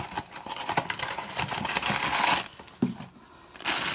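Hands opening a cardboard blind box and crinkling a black foil bag that holds a small vinyl figure: rustling and crinkling with small clicks, a short lull about three seconds in, then steady crinkling again near the end.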